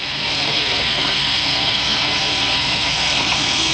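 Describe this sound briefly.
Small electric coffee sample huller running as beans feed through it from the hopper.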